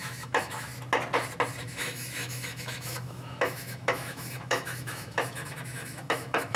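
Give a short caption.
Writing on a board.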